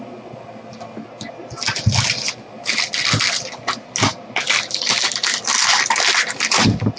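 Trading-card pack wrappers crinkling and tearing as hands open them. The irregular crackle starts about one and a half seconds in and grows louder near the end.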